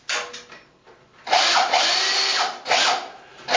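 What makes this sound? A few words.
cordless drill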